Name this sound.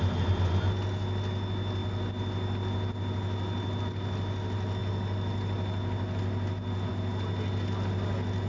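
diesel locomotive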